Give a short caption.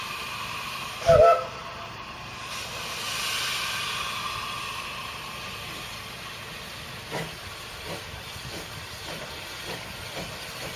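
Narrow-gauge steam tank locomotive standing and hissing steam steadily.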